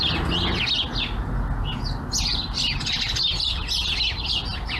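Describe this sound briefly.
Wild birds chirping and singing.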